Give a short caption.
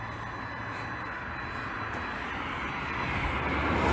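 A car passing on the adjacent road.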